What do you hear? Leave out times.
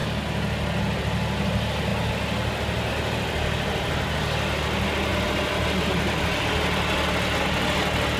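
John Deere farm tractor with a front-end loader, its engine running steadily at low speed as it is driven, getting louder as it comes close.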